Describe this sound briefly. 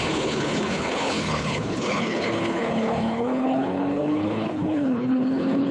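Alfa Romeo hill-climb racing car's engine running hard under load, its pitch dipping and climbing back several times.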